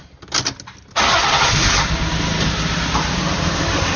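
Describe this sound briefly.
A few clicks and rattles of the key going into the ignition.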